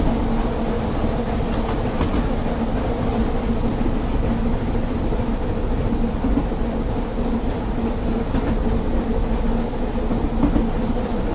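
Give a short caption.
Narrow-gauge steam train hauled by the double Fairlie locomotive Merddin Emrys, heard from the leading coach while running along the line: a loud, steady rumble of wheels on rail with a steady hum.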